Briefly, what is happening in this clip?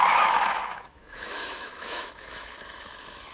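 Brushless electric motor and plastic gearbox of an RC snowmobile driving its track through soft snow: a loud, rough mechanical whir heard close up from a camera on the sled.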